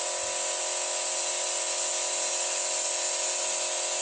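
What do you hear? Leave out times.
Toyota petrol engine running steadily while carbon cleaner is fed into it: a constant hum with a steady hiss over it, unchanging throughout.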